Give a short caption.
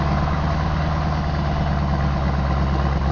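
Chevrolet Camaro ZL1's supercharged 6.2-litre V8 idling just after a cold start.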